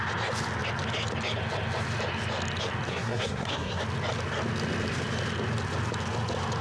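Jack Russell terrier panting, with many short, irregular clicks and scuffs throughout.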